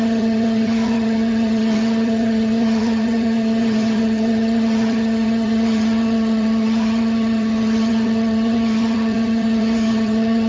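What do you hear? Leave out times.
High-speed pantograph test rig running, a steady machine hum with a fixed pitched whine and a faint regular pulsing.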